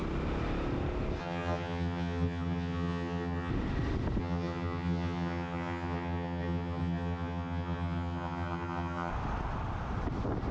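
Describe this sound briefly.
Benelli Imperial 400's single-cylinder engine running steadily as the motorcycle rides along.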